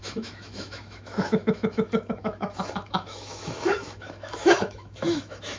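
Ramen noodles being slurped and eaten in quick bursts between heavy breaths. In the middle there is a rapid run of short voiced huffs, about six a second, lasting a second and a half.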